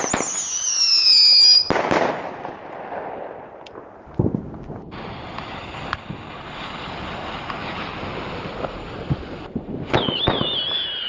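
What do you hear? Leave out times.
Two Thunder Kong Whistling mortar-tube shells firing one after the other. Each leaves the tube with a sharp crack, whistles as it climbs with the pitch falling, and ends in a salute bang.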